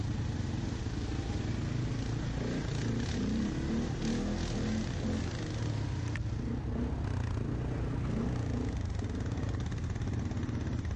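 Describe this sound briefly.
ATV (quad bike) engine running while riding, heard from the rider's seat, its pitch rising and falling with the throttle.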